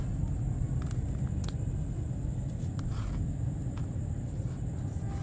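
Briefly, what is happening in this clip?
Hands stirring and crumbling wet wood ash in a tub of water, with a few small clicks and crackles over a steady low rumble and a faint high whine.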